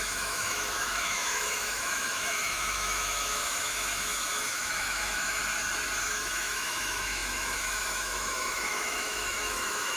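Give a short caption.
Handheld hair dryer running steadily, blowing on a bathed kitten's fur to dry it: an even rush of air with a faint steady whine in it.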